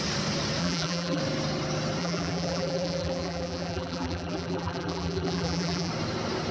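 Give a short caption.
Lorry running on the road.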